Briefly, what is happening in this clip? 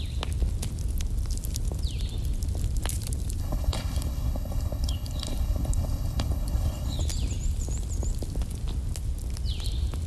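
Wood bonfire burning.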